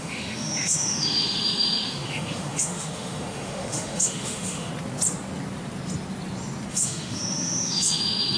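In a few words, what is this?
bird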